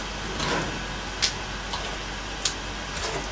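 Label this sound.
hair clip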